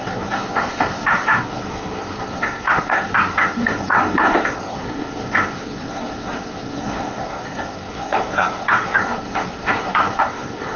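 Several bursts of quick, sharp clicks as fox terrier puppies and an adult dog scramble and play on a tiled floor: claws tapping on the tiles, over a faint steady hum.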